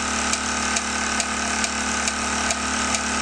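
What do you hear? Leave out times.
Circa-1975 Mamod Minor 2 toy steam engine running, rebuilt with machined bearings, driving a lineshaft and small workshop models through belts and pulleys.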